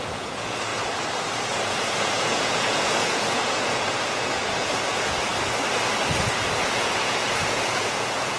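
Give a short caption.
Steady wind rushing across the microphone, with a few low buffets.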